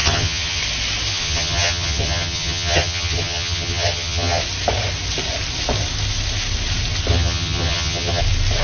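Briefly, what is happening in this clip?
Cooked rice with mushrooms, corn and peas frying in a hot pan with a steady sizzle, while it is stirred, the utensil scraping and clicking against the pan many times.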